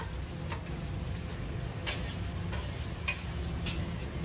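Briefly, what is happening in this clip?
Metal tongs clinking against stainless steel bowls and strainers as food is picked out: about half a dozen sharp, irregular clinks over a steady low rumble.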